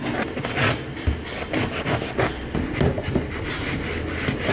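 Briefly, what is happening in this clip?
Long knife sawing back and forth through the crisp crust of a freshly baked loaf, a run of short rasping strokes.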